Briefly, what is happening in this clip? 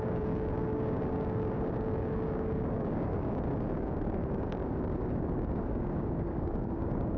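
Inline-four sport bike engine running steadily at riding speed, under a dense wash of wind and road noise.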